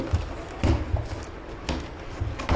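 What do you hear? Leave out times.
Cardboard box being handled and its flaps pulled open: rustling and scraping cardboard with sharp knocks and taps, about eight of them, irregularly spaced.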